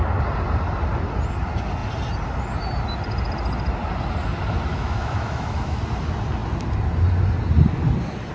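Steady road traffic noise from a multi-lane highway, a continuous rush of passing cars with a low rumble. The rumble swells louder about seven and a half seconds in.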